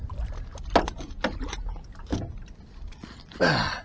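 Sharp knocks and clatter against the side of a small boat while a hooked catfish is brought alongside, over a low rumble. About three and a half seconds in, a short groan-like sound falls in pitch.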